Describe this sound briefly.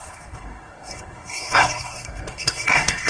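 Steel mesh sieve of ground garam masala being worked and shaken.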